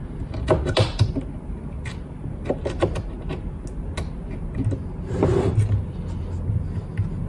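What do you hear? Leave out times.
Needle-nose pliers clicking and scraping as they grip and pull thin metal fasteners out of a broken particleboard drawer side. The sharp metallic clicks come at irregular intervals, a few louder ones among them, over a low steady hum.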